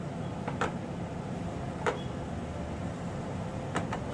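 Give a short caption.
Spatula stirring and pressing rice in a small frying pan on a gas stove.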